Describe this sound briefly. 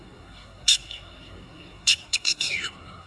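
Red-wattled lapwing calling: sharp, loud single notes scattered throughout.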